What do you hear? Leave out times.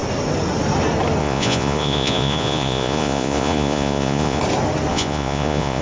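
Steady rumble of street traffic, with a few sharp clicks and brief high tones scattered through it.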